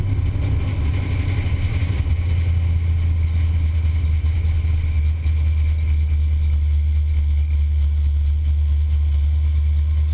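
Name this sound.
car engine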